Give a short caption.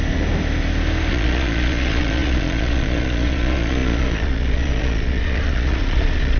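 Honda CRF250L dual-sport motorcycle's single-cylinder four-stroke engine running steadily under way.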